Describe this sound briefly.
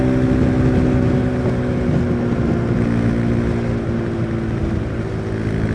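Husqvarna Svartpilen 401's single-cylinder engine running under way.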